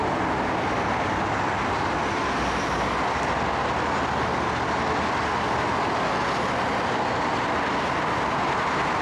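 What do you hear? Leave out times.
Steady noise of heavy freeway traffic, trucks and cars passing.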